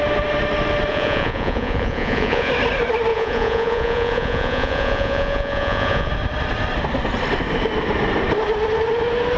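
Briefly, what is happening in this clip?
Electric go-kart motor whining, its pitch climbing as the kart accelerates and dropping back each time it slows for a corner, over and over, over a steady rush of noise.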